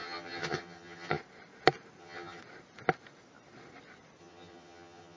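Footsteps in sandals through dry grass: rustling with a handful of sharp knocks, then settling to quiet after about three seconds.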